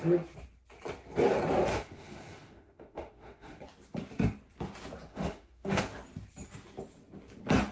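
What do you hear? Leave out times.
Long cardboard shipping box being handled and shifted on a bed, with rustling of cardboard and bedding and a few sharp knocks.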